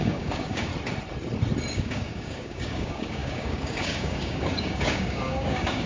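Passenger coaches of a departing express train rolling along the track, with a steady low rumble and irregular wheel clicks over the rail joints.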